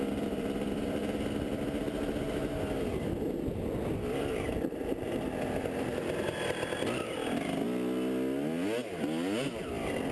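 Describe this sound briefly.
Dirt bike engine under hard acceleration, revving up through the gears: the pitch climbs, drops at each shift and climbs again.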